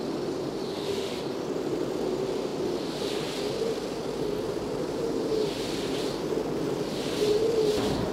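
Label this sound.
glove rustle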